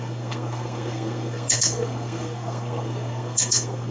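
Computer mouse clicks: two quick double-clicks, one about halfway through and one near the end, over a faint steady low hum.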